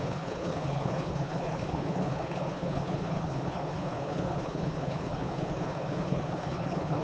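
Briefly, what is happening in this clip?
Ventilation fan running: a steady whooshing with a faint low hum.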